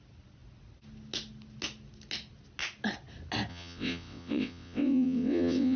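Fingers snapping in a steady beat, about two snaps a second. Near the end a short wordless vocal phrase follows, wavering in pitch.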